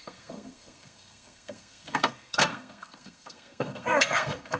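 Pliers and stiff electrical wire clicking and knocking against a metal electrical box as the wire is worked into place, a few separate clicks at first, then a louder stretch of scraping and rubbing about four seconds in.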